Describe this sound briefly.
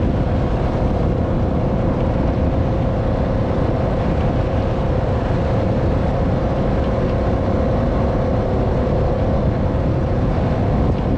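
ATV engine running at a steady pace while riding along a snow trail: an even drone with a steady pitch over a dense low rumble.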